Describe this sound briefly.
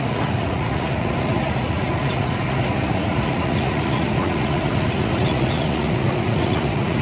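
Steady engine drone and road noise heard inside a coach driving along a highway.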